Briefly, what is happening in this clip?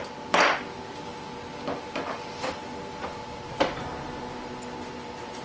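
Hobby knife cutting the small tabs that hold laser-cut plywood parts in their sheet: scattered light clicks and snaps.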